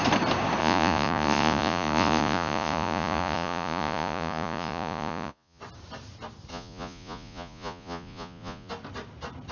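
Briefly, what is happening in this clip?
Narrow-gauge steam train approaching and passing.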